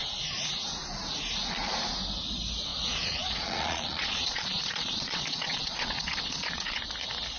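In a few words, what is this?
spray can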